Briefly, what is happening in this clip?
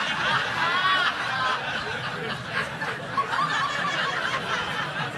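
Comedy club audience laughing at a punchline.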